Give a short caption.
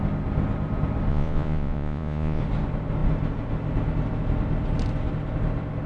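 City bus heard from inside the passenger cabin: diesel engine and drivetrain running with a steady low hum.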